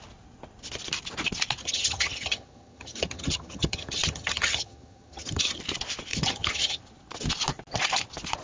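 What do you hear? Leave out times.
Paper being folded and creased over an aluminium triangle ruler: rustling and crinkling with sharp scrapes as each flap is bent, pressed flat and the ruler edge run along the fold.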